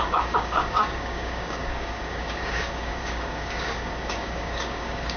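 A woman's laughter trails off over the first second in a quick run of falling 'ha' pulses. Then come scattered soft mouth clicks and smacks as she chews a chicken burger.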